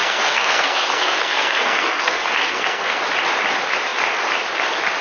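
Audience applauding, a steady crackle of many people clapping that eases slightly near the end.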